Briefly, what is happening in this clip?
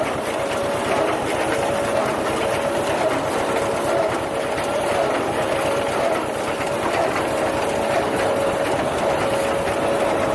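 John Deere 630 two-cylinder tractor engine running steadily under load while a John Deere 14T square baler picks up and packs hay, its pickup and plunger clattering along.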